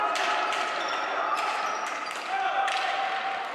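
Ball hockey being played on a concrete arena floor: repeated sharp clacks of sticks striking the ball and the floor, with players' voices calling out over them.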